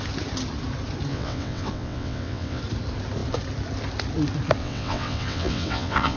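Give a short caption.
A smouldering smoke torch of leaves and twigs crackling and hissing. Its steady hiss is broken by irregular sharp pops as it is held close to a wild honeybee comb to smoke the bees off before the comb is cut.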